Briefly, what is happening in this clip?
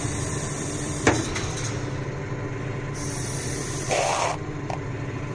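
Tractor engine running steadily while the bale wrapper's hydraulics are worked from the control levers: several bursts of rushing hiss as hydraulic oil flows to tip the wrapping table and drop the wrapped round bale.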